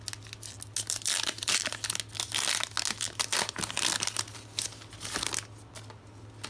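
Foil trading-card pack wrapper being torn open and crinkled by hand: a dense run of irregular crackles that dies down about five and a half seconds in.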